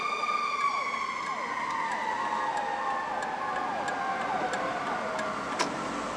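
Fire engine siren winding down, one long wail falling slowly and steadily in pitch over about five seconds. A sharp click comes near the end.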